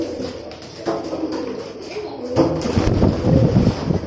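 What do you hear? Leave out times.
Several domestic pigeons cooing over one another, continuously.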